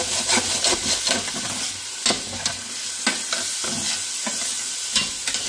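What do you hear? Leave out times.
Diced onions and peppers sizzling in oil in a stainless steel skillet while being stirred with tongs, with a steady hiss and sharp clicks of the tongs against the pan.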